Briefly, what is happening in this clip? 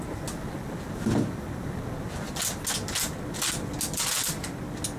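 Plastic Yuxin Little Magic Pyraminx being turned by hand, its layers and tips clicking in short snaps.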